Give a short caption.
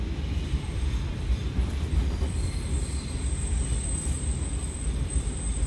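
KiHa 147 diesel railcar running along the line, heard from inside the car: a steady, strong low rumble of engine and wheels, with a few short clicks from the wheels over rail joints.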